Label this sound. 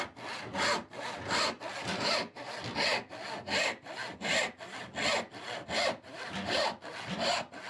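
hand saw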